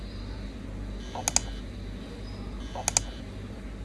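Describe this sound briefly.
Automatic key presser tapping a button with its rod-mounted plunger.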